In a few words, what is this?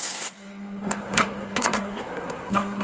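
welding arc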